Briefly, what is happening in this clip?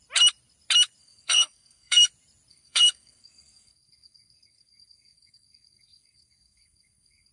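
Male grey francolin calling.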